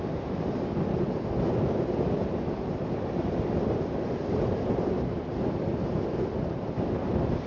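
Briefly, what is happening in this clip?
Steady rush of road and wind noise from a car driving along, an even roar with no distinct engine note or events.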